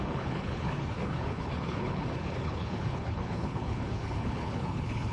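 Steady road and wind noise of a Tata Nexon driving along at speed, a loud even rumble.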